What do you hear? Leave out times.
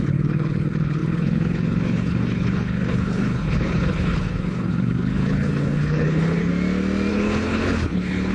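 Sport motorcycle engine pulling away from a stop and accelerating, its pitch rising in each gear and dropping sharply at each upshift.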